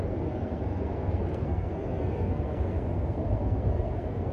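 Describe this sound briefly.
Wind blowing on the microphone.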